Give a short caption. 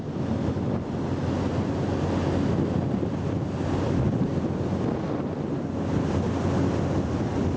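Wind buffeting the microphone on a ferry's open deck, over the steady low hum of the ship's engines and the rush of sea water along the hull.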